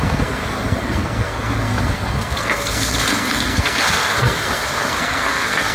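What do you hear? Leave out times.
Wacker Neuson ET90 mini excavator's diesel engine running steadily over the rush of river water.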